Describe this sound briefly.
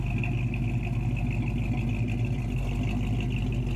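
1971 Plymouth Scamp's 360 V8 running at a steady idle, broken by two short clicks.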